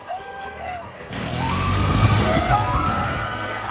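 Many riders on a fairground ride screaming and shouting together, building from a few voices to a loud peak about two seconds in, over a rushing noise from the ride's movement.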